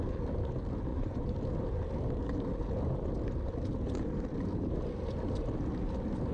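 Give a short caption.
Steady rushing noise of wind buffeting a handlebar-mounted microphone, mixed with the rolling noise of a hybrid bicycle's 26 x 2.0 in tyres on a paved path, as the bike is ridden along at an even pace.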